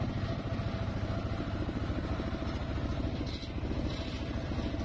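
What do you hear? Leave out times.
A homemade engine-driven circular sawmill (serkel) running steadily as its large blade cuts through mahogany logs.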